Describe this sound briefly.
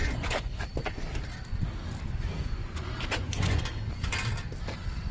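Scattered clicks, knocks and rattles from an adult tricycle's metal frame and wire baskets as it is lifted and turned by hand.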